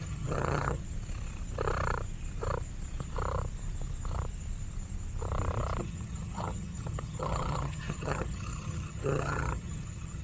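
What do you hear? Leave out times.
Orange tabby cat purring close to the microphone.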